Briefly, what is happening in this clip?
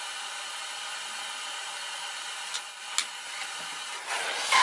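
Handheld gas torch burning with a steady hissing roar and a high whistle, heating brass ramrod pipes for soldering.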